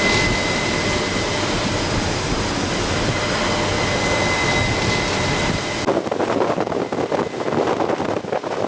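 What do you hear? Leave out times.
Steady machinery drone aboard a warship.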